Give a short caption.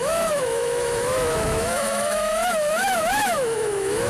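Electric motors and propellers of an FPV quadcopter whining, heard from the camera on the quad itself, the pitch gliding up and down constantly with the throttle.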